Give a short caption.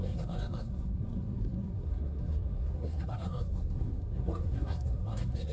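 Rally car's engine running hard, heard from inside the cabin, over the rumble of tyres on a gravel road.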